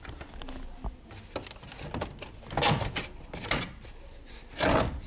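Peugeot 307 plastic rear light cluster being pulled out of the car body by hand, with a series of plastic knocks and scrapes, the loudest about two and a half, three and a half and four and a half seconds in.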